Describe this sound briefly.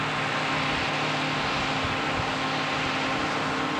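Self-propelled forage harvester chopping maize, with a tractor running alongside: a steady, even machinery drone at constant load, with wind rumbling on the microphone now and then.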